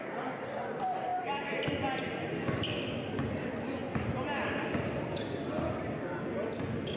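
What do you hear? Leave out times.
Basketball dribbled on a hardwood gym floor amid crowd chatter echoing in a large gym.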